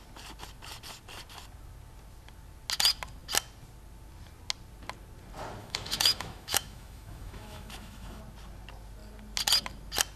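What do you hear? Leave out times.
A series of sharp clicks over a quiet room hum.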